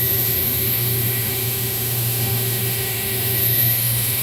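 OKK HM6300S horizontal machining center running: a steady mechanical hum with a constant high hiss. A mid-pitched steady tone in the hum stops about four seconds in.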